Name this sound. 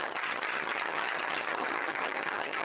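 applause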